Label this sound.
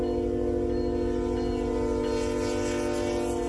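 train horn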